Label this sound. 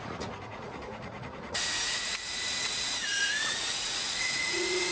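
meat grinder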